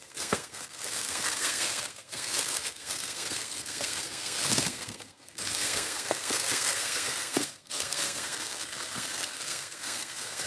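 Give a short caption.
Plastic shopping bag and cellophane snack wrappers crinkling and rustling as snacks are taken out, with a few sharp knocks of cardboard snack boxes being handled.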